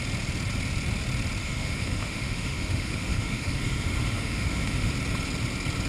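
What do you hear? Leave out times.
1931 Indian 101 Scout's flathead V-twin engine running steadily as the motorcycle cruises at road speed.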